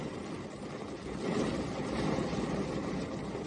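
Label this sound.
rain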